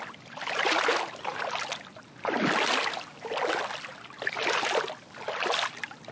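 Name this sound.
water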